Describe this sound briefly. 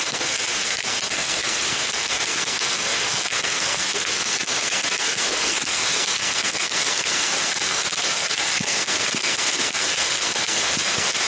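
Wet snow falling on dry reeds and grasses.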